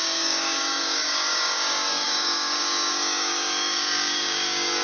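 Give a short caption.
Bench-mounted electric hose-cutting machine running, its cutting wheel spinning as rubber hose is cut, with a steady high whine made of several steady tones.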